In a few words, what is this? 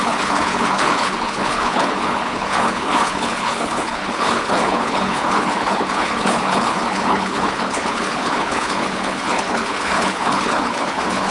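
rain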